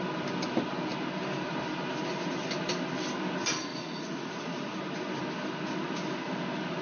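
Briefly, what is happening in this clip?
Steady fan hum, with a few light clicks and knocks of plastic culture vessels and metal forceps being handled and set down.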